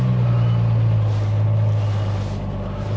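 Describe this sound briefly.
1954 Rover P4 90's inline-six engine running at low speed as the car manoeuvres, heard from inside the cabin as a steady low hum.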